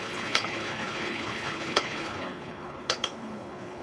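AC Infinity Cloudray S6 6-inch clip-on fan running with a steady airflow hiss and faint hum while its control is clicked four times: about half a second in, at two seconds, and a quick pair near three seconds. The airflow gets quieter after the second click as the fan is turned down.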